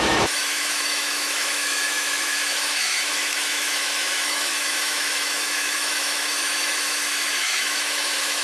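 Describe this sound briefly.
Steady machine hum with a constant low tone and a faint high whine.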